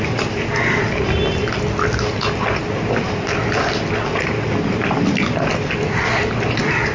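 A person eating a chicken burger: faint bites into the soft bun and chewing, with small wet mouth clicks.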